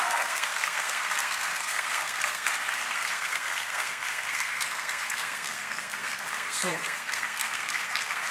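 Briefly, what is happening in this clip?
Large indoor audience applauding steadily for a gold medal presentation.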